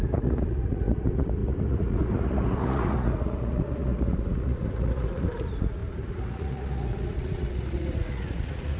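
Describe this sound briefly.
Wind buffeting the microphone on a moving BMW C-Evolution electric scooter.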